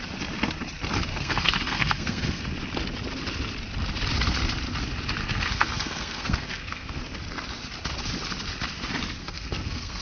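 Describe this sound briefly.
Mountain bike riding fast down a rocky singletrack: a continuous rush of tyre and trail noise, with many sharp clatters and knocks as the wheels hit stones.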